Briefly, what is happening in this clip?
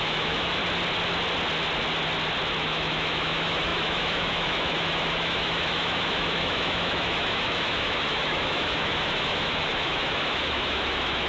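Loud, steady wind rush on the wing-mounted camera of a flying radio-controlled Yak 54 model, with the model's engine droning faintly underneath.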